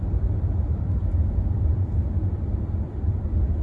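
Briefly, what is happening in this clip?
Steady low rumble of a car driving on a snow-covered road, the engine and tyre noise heard from inside the cabin.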